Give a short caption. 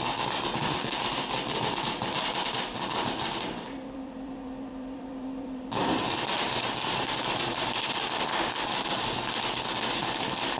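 Arc welding: the sputtering crackle of the welding arc in six bursts.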